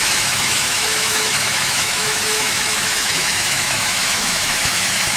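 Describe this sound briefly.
Green chillies and soaked green fenugreek sizzling in hot oil in a non-stick kadai while a wooden spatula stirs them. The hiss is steady and slowly fades.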